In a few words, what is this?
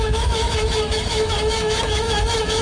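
electric motor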